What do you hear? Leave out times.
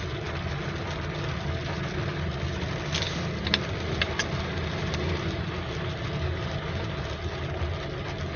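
Car engine running at low speed, heard from inside the cabin, with a steady hiss over it as the car drives through the rain.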